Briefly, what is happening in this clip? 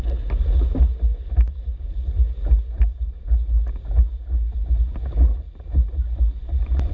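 Water slapping and rushing along the hull and outrigger float of a Eureka sailing canoe moving fast in a strong breeze, over a heavy rumble of wind on the microphone.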